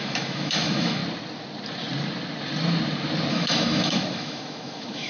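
An off-road 4x4's engine running with a low, swelling rumble, with two sharp knocks, about half a second in and about three and a half seconds in, and a few lighter clicks.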